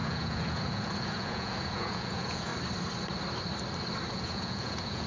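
Steady, high-pitched chorus of insects over a low background rumble, with a single sharp click about three seconds in.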